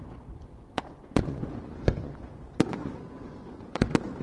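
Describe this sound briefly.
Japanese aerial firework shells going off.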